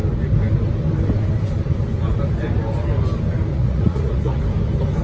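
Diesel engine of a MAN NL323F A22 (Euro 6) single-deck bus idling with a steady low rumble, heard from inside the cabin while the bus stands still.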